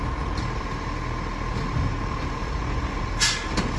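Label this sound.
garbage truck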